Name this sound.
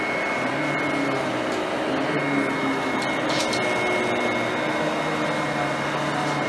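vacuum cleaner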